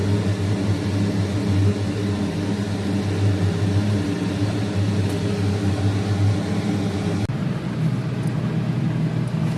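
A steady low mechanical hum, like a running appliance or fan, whose pitch and tone change suddenly about seven and a half seconds in.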